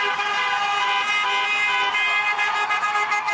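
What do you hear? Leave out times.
Vehicle horns from a procession of fire engines and school buses, held in long, overlapping blasts that form a steady chord with hardly a break.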